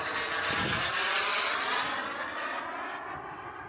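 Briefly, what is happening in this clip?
Radio-controlled model airplane flying past overhead.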